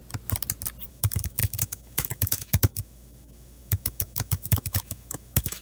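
Typing on a computer keyboard: quick runs of keystrokes, with a pause of about a second midway.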